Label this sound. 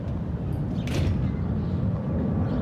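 background noise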